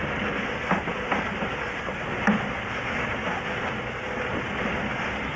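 Steady hiss and faint hum from a drain inspection camera's recording inside a sewer line, with a few sharp knocks: two light ones about half a second in and a louder one about two seconds in.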